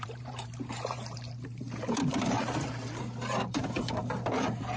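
Knocks and clatter of gear being handled in a Jon boat: several sharp knocks, the loudest about two seconds in, over a steady low hum.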